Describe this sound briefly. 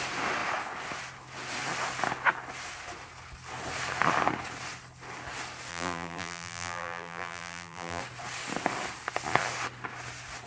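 A yellow HDX sponge soaked in thick suds, squeezed and worked by hand, giving wet squishing and popping foam sounds in uneven bursts.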